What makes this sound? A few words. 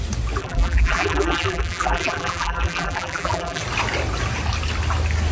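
water splashing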